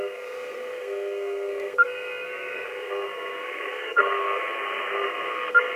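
Kenwood TS-590 transceiver's speaker playing a steady 500 Hz heterodyne tone, the beat of the WWV 10 MHz carrier, with WWV's own tones coming and going over it. A short high beep and click sound four times as the radio is switched between its A and B VFOs. The heterodyne sounds the same on both VFOs, the sign that the reference oscillator is dialed in on frequency.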